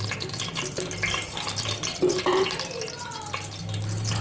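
Cooking oil heating in an aluminium pressure cooker on a lit stove: a steady hiss with faint scattered crackles, and one sharp knock a little after two seconds in.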